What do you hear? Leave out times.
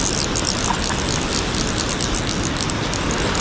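Steady rush of a fast, high river flowing below a dam spillway, with small waves washing onto the gravel shore.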